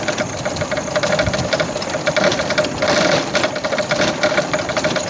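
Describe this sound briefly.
Motorcycle engine running as the bike is ridden along a rough dirt road, heard from the rider's seat: a steady, rapid, even beat of firing pulses.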